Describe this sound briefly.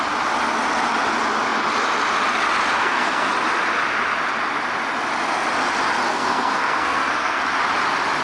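Road traffic passing on the street: a steady hiss of car tyres and engines that swells and eases as vehicles go by.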